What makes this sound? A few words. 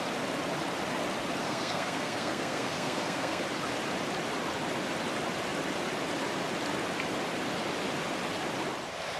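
water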